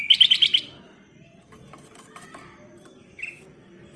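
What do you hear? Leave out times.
Ruby-throated bulbul (kutilang emas) singing.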